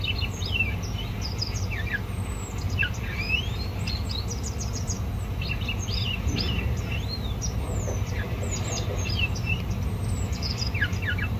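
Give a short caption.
Grey wagtail singing faintly.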